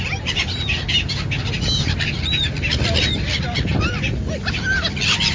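A flock of black-headed gulls calling, many short arched cries from several birds overlapping, over a steady low rumble.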